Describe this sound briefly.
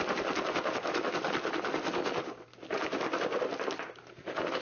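A plastic food container of chopped vegetables and blackberries being shaken hard: a fast run of rattles and knocks of the food against the container, in several bouts with short pauses between them.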